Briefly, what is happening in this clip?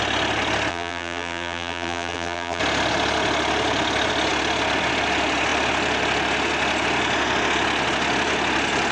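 Swaraj 963 FE tractor's diesel engine running steadily under load as it drives a 7-foot Landforce super seeder, whose rotary J-type blades churn the stubble and soil while it sows.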